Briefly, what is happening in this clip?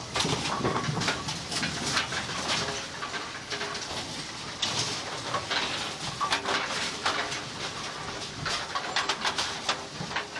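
Kegel Pin Shine bowling-pin cleaning machine running, with a faint steady hum under continuous sloshing of foam and irregular knocks and clatter as pins are handled in its tub.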